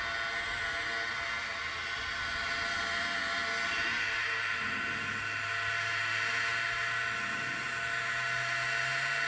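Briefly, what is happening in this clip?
DeWalt cordless rotary polisher with a red foam finishing pad spinning up and running steadily with a high motor whine.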